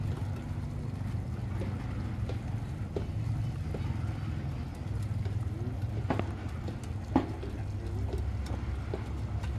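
Water from a garden hose spraying onto a freshly cast concrete panel while metal trowels scrape and tap in its cut-outs, with two sharper clinks a little past halfway. A steady low mechanical hum runs underneath.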